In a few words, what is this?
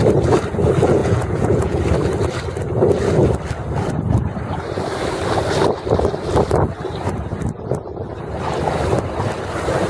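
sailboat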